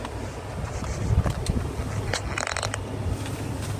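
Low steady hum inside a pickup truck's cabin, with light rustles and clicks from a hand-held phone camera being moved, and a short hiss a little past halfway.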